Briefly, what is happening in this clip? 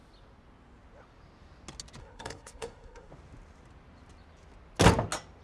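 Car door being opened with a few clicks and rustles.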